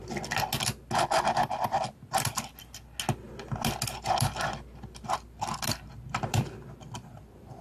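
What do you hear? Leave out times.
Fingertips tapping, clicking and rattling small hard-plastic toy cars.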